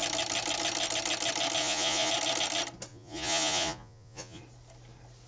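FS-76MD fur sewing machine (furrier's overedge machine with twin disc feeds) stitching shaved shearling at speed for about three seconds. It makes a second short run of under a second, then stops, leaving only a low steady motor hum.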